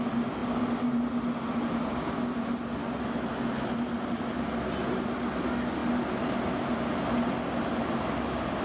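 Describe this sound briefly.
Diesel High Speed Train units running in the station: a steady engine rumble.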